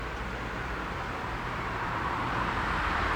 Berlin: Vermessungspunkt Friedelstraße / Maybachufer - Klangvermessung Kreuzkölln ::: 20.08.2010 ::: 01:25